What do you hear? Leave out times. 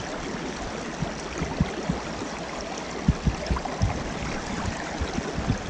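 Small rocky trout stream flowing, a steady rush of water.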